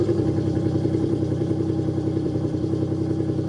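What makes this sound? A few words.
car engine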